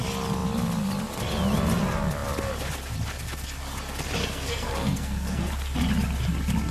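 Cape buffalo bull bellowing in distress over and over, low moaning calls that rise and fall, as lionesses pull it down. Lions growl and snarl over it.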